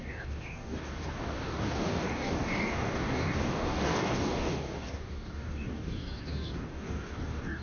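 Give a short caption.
Outdoor nature ambience.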